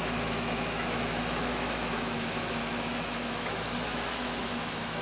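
Hamm DV 65 tandem road roller's diesel engine running at a steady hum as the machine drives slowly along the road.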